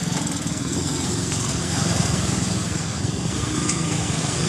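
A small engine running steadily, a low pulsing drone that grows a little louder about one and a half seconds in.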